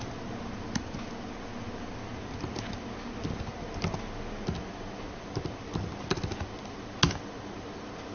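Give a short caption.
Computer keyboard typing: a slow, irregular run of faint keystrokes.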